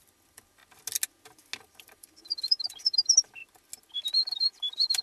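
Metal nuts being spun off the bolts of an acrylic-and-circuit-board clock case and set down on a wooden bench: scattered light clicks and taps. A run of short, high, thin chirps comes in the second half.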